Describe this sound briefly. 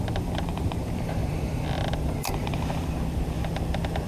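Electric bow-mount trolling motor running with a steady low hum.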